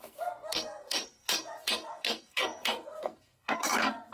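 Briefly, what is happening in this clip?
Hammer tapping beech-wood teeth into the holes of a wooden hay rake's head.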